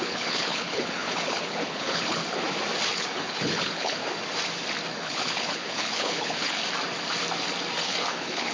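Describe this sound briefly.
Heavy rain and rushing floodwater, with splashing and sloshing through ankle-deep water on a flooded street.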